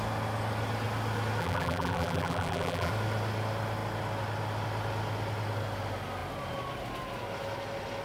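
Diesel engine of a semi truck hauling a livestock trailer, idling with a steady low hum. A loud steady hiss lies over it and cuts off suddenly near the end.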